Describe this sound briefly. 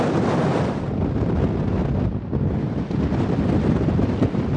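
Strong wind buffeting the microphone: a loud, steady rushing that dips briefly a few times.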